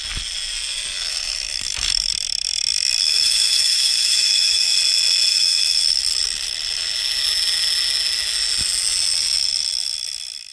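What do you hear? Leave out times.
Drag of a gold Shimano lever-drag big-game reel screaming as a hooked bluefin tuna runs and pulls line off the spool: a steady high-pitched whine.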